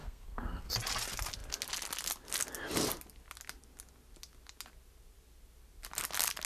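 Plastic packaging crinkling and rustling as it is handled, in two spells with a quiet pause of about two seconds between them.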